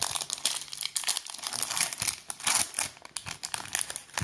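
Plastic trading-card pack wrappers crinkling and tearing as football card packs are ripped open, an irregular crackle with a few brief pauses.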